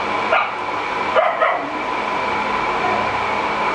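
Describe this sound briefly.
Portable table spot welder joining thin brass sheets between its copper electrodes: a low transformer hum while current flows, and short sharp snaps as welds are struck, over a steady high-pitched whine.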